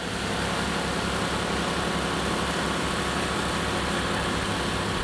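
Motorboat engine running steadily at speed, with the rush of wind and water as the boat moves fast.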